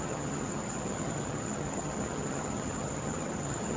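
A steady, unbroken high-pitched insect chorus over a faint background hiss.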